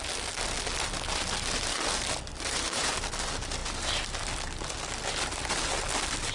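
A softbox's white diffuser silk crinkling and rustling in irregular bursts as it is unfolded and handled; the crinkling dies away near the end.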